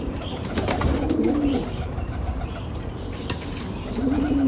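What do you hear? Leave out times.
Domestic pigeons cooing over and over, with a few flurries of wing-flapping.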